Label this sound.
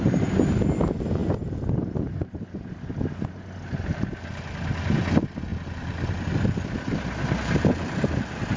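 truck engine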